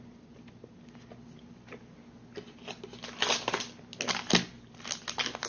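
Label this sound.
snack wrapper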